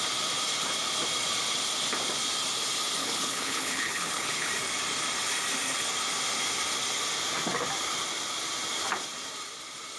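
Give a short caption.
Sawmill band saw running and cutting through planks.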